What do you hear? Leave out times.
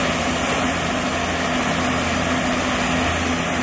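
Several Bell 206B JetRanger turbine helicopters running together on the ground: a steady high turbine whine over the pulsing beat of the main rotors.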